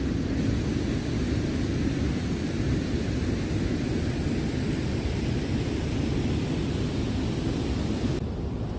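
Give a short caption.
Steady roar of rushing water from the wide, low cascade of the Manavgat River waterfall, heaviest in the low range.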